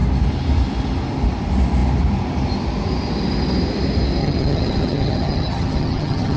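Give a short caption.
Frecciarossa ETR500 high-speed train rolling slowly past with a steady low rumble of its wheels on the track.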